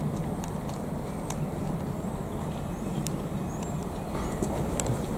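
Direct Rail Services Class 57 diesel locomotives idling, their EMD 645 two-stroke V12 engines giving a steady low drone. A few sharp clicks come near the end.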